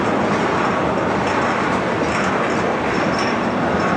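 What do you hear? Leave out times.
Loaded railroad tank cars of a freight train rolling past: a steady rumble of steel wheels on rail, with clicking as the wheels cross rail joints.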